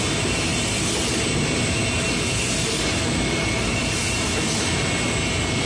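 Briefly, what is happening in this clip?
Steady machinery noise of a chicken processing line, with conveyors and processing machines running continuously and a few faint constant whines over an even rushing din.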